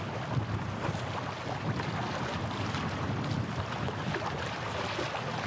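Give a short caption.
Wind buffeting the microphone over the steady wash of small waves on the bay shore.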